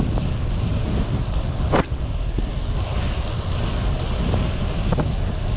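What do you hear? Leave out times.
Wind buffeting the microphone of a moving bicycle in gusty weather, a steady low rumble.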